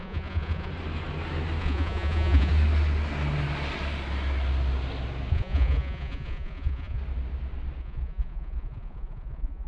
新生公園, Taipei EXPO Park - Sitting in the park
in the Park, Environmental sounds, Birds singing, Traffic Sound, Aircraft flying through, Tourist, Clammy cloudy, Binaural recordings, Zoom H4n+ Soundman OKM II
Taipei City, Taiwan, 10 February 2014